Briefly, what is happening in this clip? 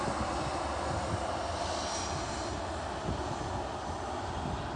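Jet engines of a Southwest Airlines Boeing 737 running as the airliner moves past on the ground.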